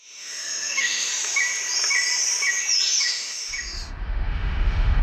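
Tropical nature ambience fades in: a high insect drone with bird chirps repeating about every half second. About four seconds in it cuts off and a deep, steady rumble takes over.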